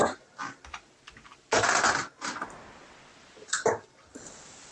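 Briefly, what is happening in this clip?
Irregular clicks and short bursts of rustling handling noise.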